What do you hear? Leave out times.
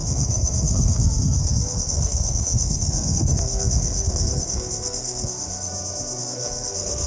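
Steady high-pitched chorus of insects, a continuous pulsing buzz.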